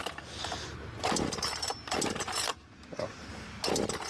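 Pull-starter cord of a two-stroke chainsaw yanked about four times, roughly a second apart, each pull a short whirring rasp as the engine is cranked without yet running.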